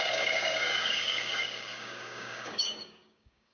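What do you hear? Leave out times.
A horizontal metal-cutting band saw runs with a steady motor hum while its blade cuts through the Torqeedo outboard's shaft profile.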